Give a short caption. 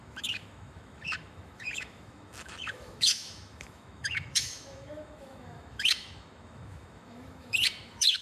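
Budgerigars chirping.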